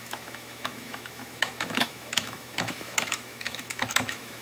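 Computer keyboard keys pressed one by one, sharp irregular clicks a few a second, as a password is keyed in at the PC's power-on password prompt.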